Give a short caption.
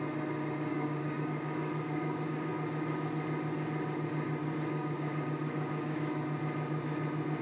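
Van de Graaff generator running.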